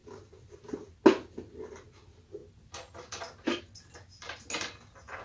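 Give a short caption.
Small lamp parts and the electrical cord being handled and fitted together on a workbench: irregular clicks, taps and light rattles.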